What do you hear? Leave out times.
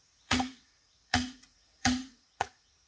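Machete chopping into the base of an upright bamboo pole.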